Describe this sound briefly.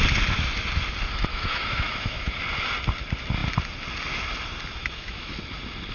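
Steady scraping hiss of sliding downhill over packed, tracked snow, swelling and easing through the run, with wind rumbling on the microphone.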